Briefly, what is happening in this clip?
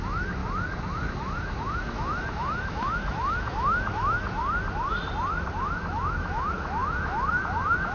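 Diesel engine of an MTT track tamping machine running with a steady low hum.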